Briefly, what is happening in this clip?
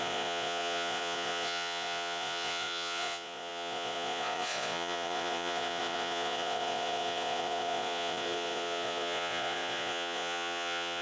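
Jointer switched on.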